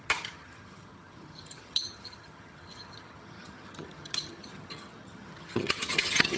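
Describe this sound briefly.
Small metal engine parts clinking and rattling as they are handled by hand, while the ignition coil is taken off the engine.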